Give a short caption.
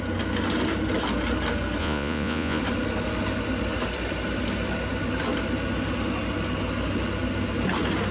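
Everdigm EHB06 hydraulic breaker on a Komatsu PC78US mini excavator hammering rock: a rapid, steady rattle of blows over the excavator's engine running.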